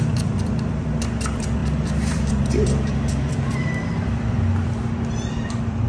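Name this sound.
kitten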